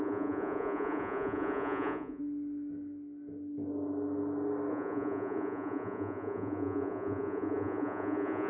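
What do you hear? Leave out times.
Crystal singing bowls ringing.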